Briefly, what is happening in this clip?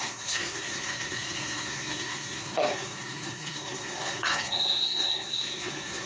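A cat lapping milk from a metal bowl: a steady wet, watery sound with a few sharp clinks or knocks.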